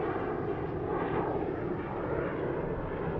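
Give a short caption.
Lockheed ER-2's single General Electric F118 turbofan on landing approach, gear down, flying low past.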